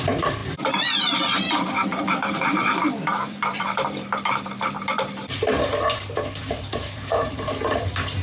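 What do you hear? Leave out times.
Wooden spatula stirring and scraping around a nonstick pot, with frequent small knocks against the pot, while mustard seeds, curry leaves, dried red chillies and fenugreek seeds fry in sesame oil on a low flame with a light sizzle.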